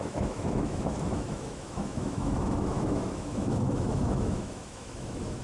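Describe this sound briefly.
A close thunderclap.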